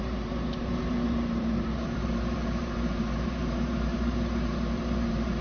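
Nuwave Brio 14Q air fryer running on its rotisserie setting: a steady hum from its convection fan and spit motor, with a low drone under a couple of steady tones.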